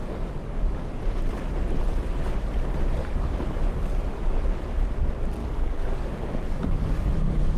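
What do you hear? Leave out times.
Waves breaking and wind buffeting the microphone, with the low hum of outboard engines coming and going as a center-console boat with twin Mercury 300 outboards powers through the surf.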